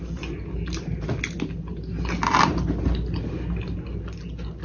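Chewing and mouth sounds of a person eating a burrito close to the microphone, with scattered small wet clicks and a louder noisy stretch about two and a half seconds in.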